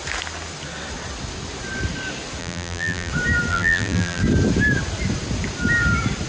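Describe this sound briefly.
Birds calling.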